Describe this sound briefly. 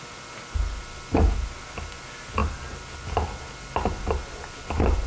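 Two hand injectors of soft-plastic lure plastic being hit in turn as they are pushed down into an aluminium injection mould ('milking the cow'), working blue and black plastic together into a swirl.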